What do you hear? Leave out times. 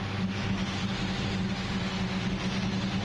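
V8 muscle car doing a burnout.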